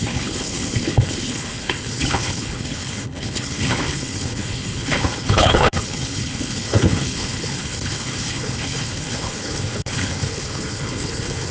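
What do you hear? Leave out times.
Kitchen tap running steadily into a sink of dishes, while pots, a frying pan and a glass lid knock and clatter as they are rinsed.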